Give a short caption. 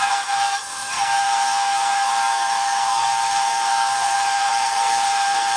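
Homemade metal lathe turning a steel shaft while the cutting tool takes a pass.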